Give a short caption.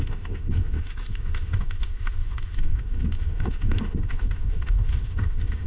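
Underwater ambience picked up by a camera in its waterproof housing: a steady low rumble of water moving against the housing, with scattered short clicks and crackles.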